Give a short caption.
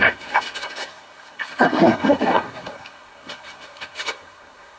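Hand-tool work on wooden bench parts: several short bursts of wood knocking and scraping on wood, with quieter rubbing between them over a faint steady hum.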